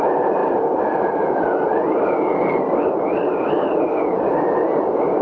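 Howling storm wind: a steady rush with a thin whistling tone above it that wavers up and down.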